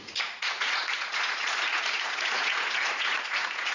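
A room of people applauding, the clapping starting abruptly about half a second in and going on steadily.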